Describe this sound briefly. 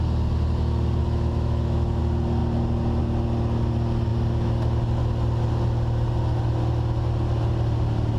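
Single-engine light aircraft's piston engine and propeller running with a steady drone, heard from inside the cabin during the climb to jump altitude.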